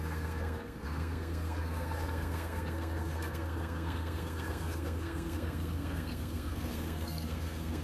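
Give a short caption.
Heavy diesel engine of earthmoving machinery running steadily under load.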